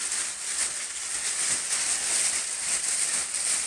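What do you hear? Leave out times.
Havanese puppies scampering about on a tile floor and puppy pads.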